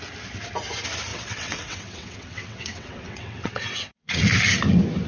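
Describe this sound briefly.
Thin plastic bag rustling as chopped onions are shaken out of it onto a bowl of pav bhaji, with scattered clicks.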